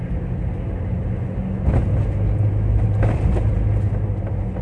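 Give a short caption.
Mitsubishi L300 pickup's diesel engine running steadily while driving, heard from inside the cab.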